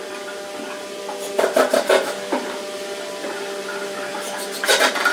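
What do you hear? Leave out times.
A paintbrush scraping along the edge of a wooden wheel rim, in four short bursts of brisk rubbing strokes with pauses between, over a faint steady hum.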